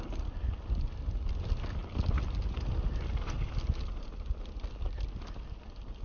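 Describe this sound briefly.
Mountain bike descending a dirt singletrack at speed: wind rumbling on the microphone, with frequent short rattles and clacks from the bike and its tyres over roots and rocks. The bike is a Kona Process full-suspension trail bike.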